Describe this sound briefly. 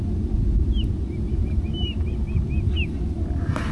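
Bird calls over open water.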